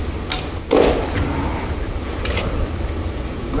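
Homemade PVC-pipe bow being shot: a light click, then the loud, sharp snap of the bowstring's release about a second in.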